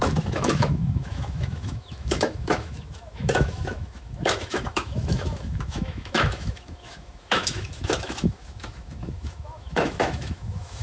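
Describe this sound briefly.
Pieces of split firewood knocking and clattering against each other as they are handled and thrown onto a pile: irregular sharp wooden knocks, often two or three close together.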